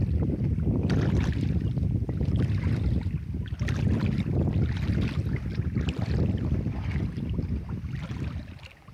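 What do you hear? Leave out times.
Wind buffeting the microphone.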